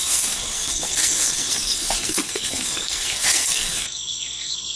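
Handful of cut grass rustling and crackling as it is lifted out of a toy trailer and set down. About four seconds in the sound cuts abruptly to a quieter background with insects chirping.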